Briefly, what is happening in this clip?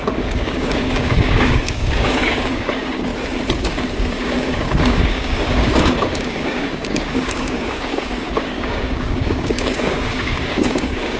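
Mountain bike rolling fast down a dirt singletrack: steady tyre noise on dirt and rock, the bike clicking and rattling over bumps, and wind on the microphone.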